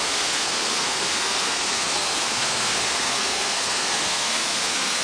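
Steady rush of creek water pouring over rocks, an even hiss with no breaks.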